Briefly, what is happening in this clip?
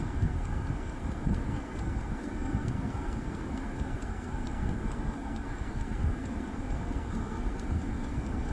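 Prego air fryer's clockwork timer ticking steadily while the fan runs with a faint steady hum, as it counts down a cooking cycle. Uneven low wind rumble on the microphone is the loudest sound.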